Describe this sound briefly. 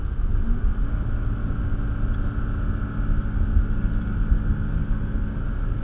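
Car driving on a paved road, heard from inside the cabin: steady engine and road rumble.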